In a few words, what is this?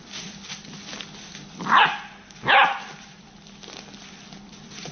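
dog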